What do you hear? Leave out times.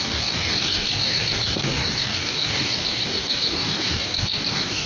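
Outdoor ambience.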